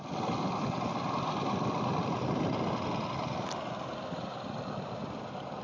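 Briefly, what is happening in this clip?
Boat outboard motor running.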